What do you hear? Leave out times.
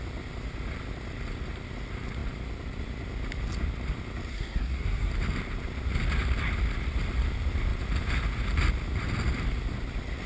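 Wind buffeting the microphone and water rushing and splashing along the hull of a sailboat heeled over under sail in choppy water, a steady noise with stronger gusty stretches.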